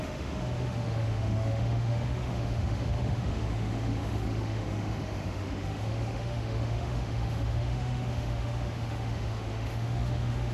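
Steady rushing noise of river rapids, with a low steady hum and a faint wavering tone underneath.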